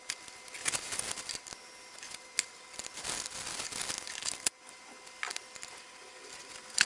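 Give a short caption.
Small handling noises on a turntable chassis: scattered clicks, taps and rubbing as cotton swabs clean the metal tonearm guide rod and its shelf.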